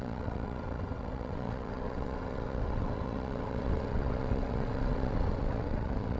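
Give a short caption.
Motorcycle engine running while the bike is ridden, its pitch rising and falling with the throttle, over a constant low rumble of wind on the microphone.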